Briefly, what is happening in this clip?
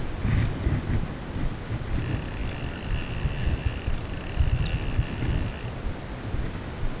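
Spinning reel being wound in.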